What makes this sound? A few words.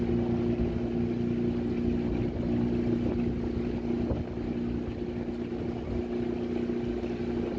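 outboard motor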